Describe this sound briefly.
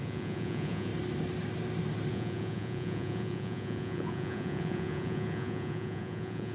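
Steady jet engine and cabin hum inside a Boeing 767-300ER as it taxis, with a constant low drone and a thin steady whine; the engine sound neither rises nor falls.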